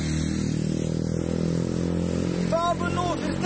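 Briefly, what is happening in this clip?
Road traffic.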